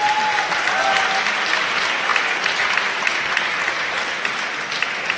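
Large arena crowd applauding, a dense steady clatter of many hands that slowly eases off toward the end, with a short held tone over it in the first second or so.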